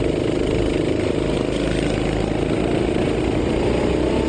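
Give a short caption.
Go-kart engine running as the kart drives around the track, with a low, rough rumble.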